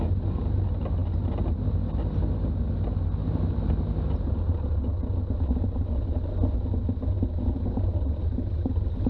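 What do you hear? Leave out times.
Toyota BJ40's diesel engine running steadily under way, with a constant low rumble of engine and road noise.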